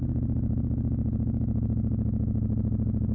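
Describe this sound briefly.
Triumph Scrambler 1200 XC's 1200 cc parallel-twin engine running at low road speed, recorded raw from the bike.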